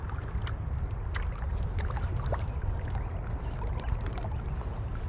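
River water flowing and splashing close to the microphone, a steady low rumble with scattered small splashes and drips.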